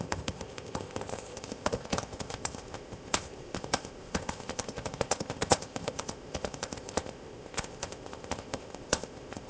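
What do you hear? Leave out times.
Typing on the Dell XPS 17 9700's built-in laptop keyboard: a fast, uneven run of key clicks.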